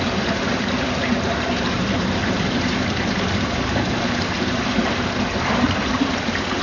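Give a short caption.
Water from an artificial rock waterfall spilling into a shallow pool: a steady trickling splash, with a few brief clicks.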